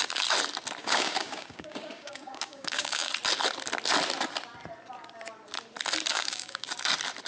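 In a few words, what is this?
foil wrapper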